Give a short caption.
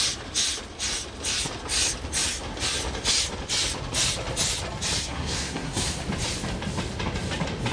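LMS Stanier 8F 2-8-0 steam locomotive hauling a goods train.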